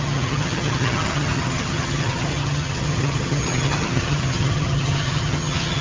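Steady low rumble of motor vehicle engines in street traffic, with a short hiss near the end.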